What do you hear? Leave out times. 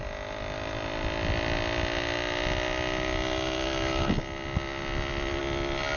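Small two-stroke case-reed bicycle engine with a 47 mm piston, running while the bike is ridden. Its sound starts as uneven knocks.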